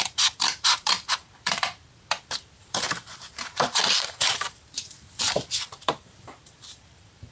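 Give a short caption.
Small scissors snipping through a sheet of card stock.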